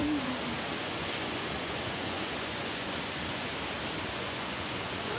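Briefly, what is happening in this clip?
Waterfall rushing steadily.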